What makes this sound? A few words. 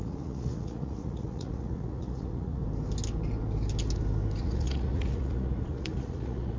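car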